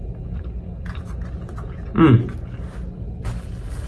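A man chewing a bite of omelet, with faint wet clicks of his mouth, and a short "hmm" about two seconds in as he tastes it. A soft hiss rises near the end.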